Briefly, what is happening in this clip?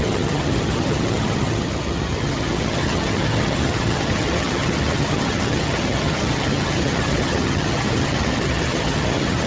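Waterfall pouring into a pool: a loud, steady rush of falling water that barely varies.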